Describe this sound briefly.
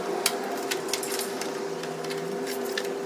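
Scattered light clicks and taps of wires and plastic fairing parts being handled and clipped into place on a motorcycle's front end, over a steady mechanical hum with one held tone.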